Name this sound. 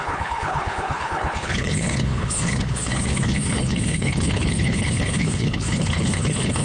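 truck engine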